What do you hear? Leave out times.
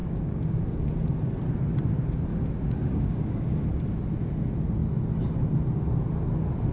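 Airliner's jet engines at takeoff power, heard from inside the cabin over the wing: a loud, steady rumble with a constant low hum through the takeoff and initial climb.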